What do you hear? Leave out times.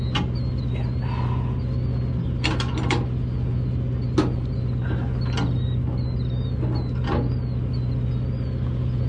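Steel tie-down chains and a chain binder clinking and clicking as they are hooked and tightened to chain a tracked tractor down. There are scattered sharp metallic clicks and clanks.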